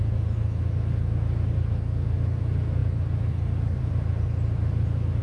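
A small engine running steadily, a continuous low hum.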